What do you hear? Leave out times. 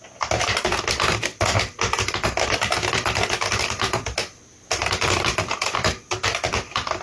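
Fast continuous typing on an Oki GE 5632H keyboard with Oki linear gourd-spring switches and PBT dye-sublimated keycaps: a dense stream of key strikes with a somewhat hollow sound, broken by a few brief pauses.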